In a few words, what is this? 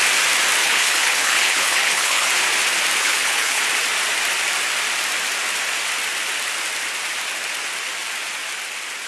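applause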